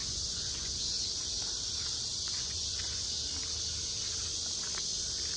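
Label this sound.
cicada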